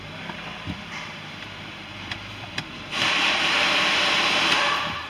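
Windshield washer spraying fluid onto the glass: a loud, even hiss that starts a little past the middle and cuts off near the end. Under it runs the low, steady hum of the 1.8-litre four-cylinder engine idling, with a few light clicks before the spray.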